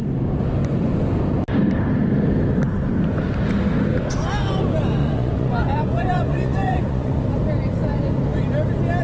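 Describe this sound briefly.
Steady drone of a small propeller plane's engine heard from inside the cabin in flight.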